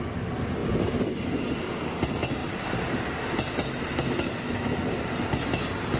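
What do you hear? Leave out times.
KiHa E130 diesel railcar pulling slowly into a station.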